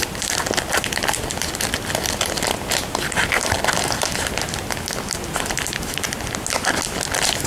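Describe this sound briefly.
Plastic Kit Kat wrapper crinkled and squeezed between the fingers close to the microphone, in quick, irregular crackles.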